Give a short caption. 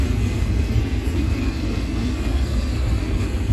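Double-stack intermodal container train rolling past: a steady low rumble of the well cars on the rails.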